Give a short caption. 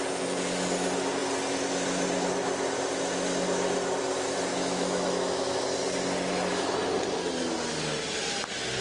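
A 9FC-21 hammer-mill grain grinder, driven by an electric motor, grinds maize at a steady pace. A humming drone sits under a rushing, grinding hiss as the suction feed draws the grain in and fine meal blows out through the cyclone.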